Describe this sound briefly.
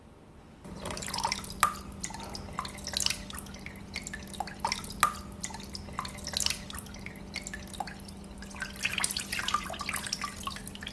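Milk dripping and trickling down a fridge door onto a hard floor.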